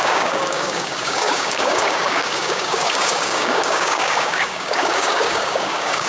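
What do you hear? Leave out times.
Surf washing onto a pebbly beach.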